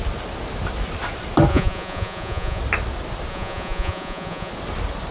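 Wooden knocks of larch boards being handled and set down: one sharp, loud knock about a second in, a faint click, then two lighter knocks near the end.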